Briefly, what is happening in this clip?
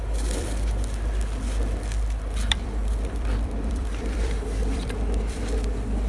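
A faint, steady hiss with light crackling from a wood campfire burning under a small steel frying pan holding a grilled cheese sandwich.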